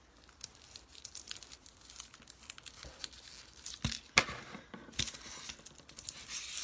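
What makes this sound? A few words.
packaging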